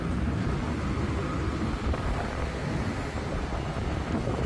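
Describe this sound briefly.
Road traffic going by, with wind rumbling on the microphone.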